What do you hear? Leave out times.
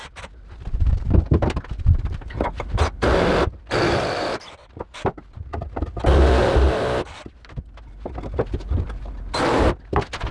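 Irregular scraping and knocking of hands-on building work with timber wall framing, in short bursts with brief pauses.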